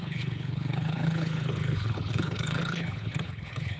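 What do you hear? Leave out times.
Honda pit bike's small single-cylinder engine running close by, revving up and down.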